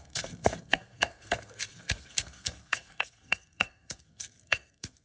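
Stone pestle pounding in a granite mortar, about three strikes a second, some with a short high ring. The mortar holds roasted queen ants, chilies, garlic and shallots being pounded into a chili paste.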